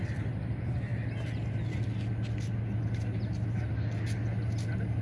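A steady low engine-like drone that runs without a break, with faint light ticks over it.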